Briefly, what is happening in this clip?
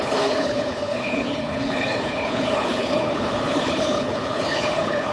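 Double-stack intermodal freight train passing close at speed: steady rush of steel wheels on rail with a steady ringing tone and occasional sharp clacks as the well cars go by.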